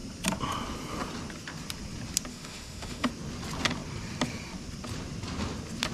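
Scattered light clicks and taps, about seven, of a screwdriver and hand tightening a lead onto a motorcycle battery's terminal bolt, over a faint steady hum.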